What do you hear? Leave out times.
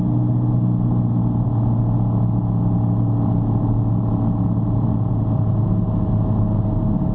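Aircraft engine drone heard from inside the cockpit during a landing approach.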